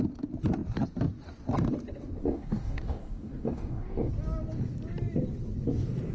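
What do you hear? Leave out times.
Alpine coaster sled running down its steel rail track: a steady low rumble from the wheels on the rails, broken by frequent sharp clicks and knocks, with wind buffeting the microphone.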